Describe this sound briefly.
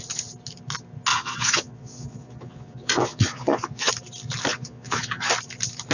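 Foil trading-card pack wrappers crinkling and tearing as packs are opened and the cards handled: irregular crackly rustles.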